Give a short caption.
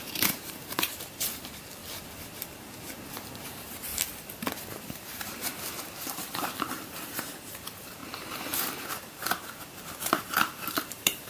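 A small cardboard puzzle-cube box being opened by hand: thin card flaps scraping and rustling, and a plastic cube sliding out of the box.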